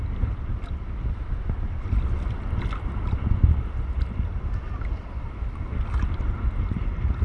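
Small sea waves lapping and sloshing around a camera held at the water's surface: a continuous low rumble of water and wind buffeting, with scattered small splashes and drips.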